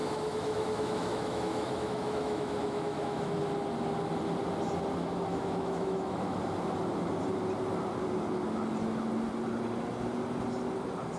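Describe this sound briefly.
PKP Intercity EP09 electric locomotive hauling a passenger train away from a standstill, with a steady mechanical rush.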